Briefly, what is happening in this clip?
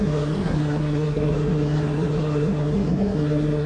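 Motorcycle engine heard from the moving bike with wind rushing past.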